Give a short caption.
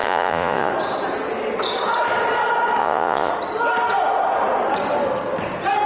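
Many voices talking at once in a reverberant gymnasium, with basketballs bouncing on the hardwood floor now and then.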